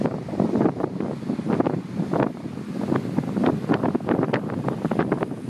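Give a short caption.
Strong storm wind buffeting the microphone in irregular gusts, with surf washing on the shore underneath.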